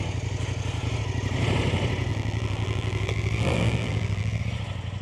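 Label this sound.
motorcycle engine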